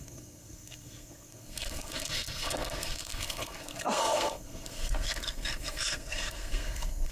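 Movement and handling noise in an aluminium jon boat: rustling and knocks starting about two seconds in. About four seconds in comes a loud short swish that falls in pitch.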